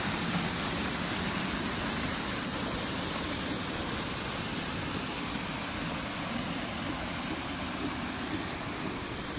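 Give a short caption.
Small waterfall splashing over rocks into a shallow stream.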